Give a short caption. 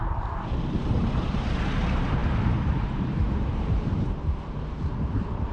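Wind buffeting the microphone of a camera on a moving bike, with steady road rumble.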